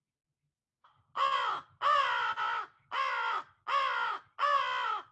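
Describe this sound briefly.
Recorded American crow cawing.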